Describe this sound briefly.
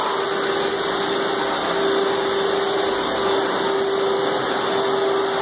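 Wet/dry shop vacuums running steadily, a constant motor drone with a steady hum, as they suck up floodwater.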